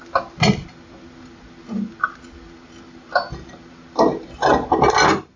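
Scattered knocks and clinks of a double-convoluted rubber air spring and its steel bracket being squeezed and pushed up into place between a pickup's frame and rear axle, with a quick run of knocks and rubbing about four and a half seconds in. A steady low hum runs underneath.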